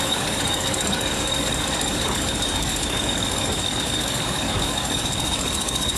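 Passenger coaches rolling past close by: a steady, loud noise of wheels running on the rails, with a thin, high whine held over it.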